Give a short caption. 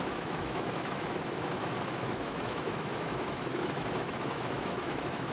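Heavy rain pouring steadily on a parked truck, heard from inside the cab.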